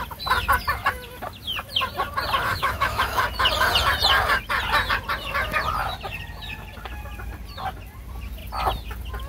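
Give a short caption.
Gamefowl chickens clucking.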